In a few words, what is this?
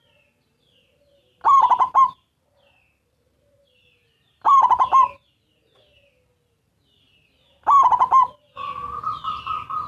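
dove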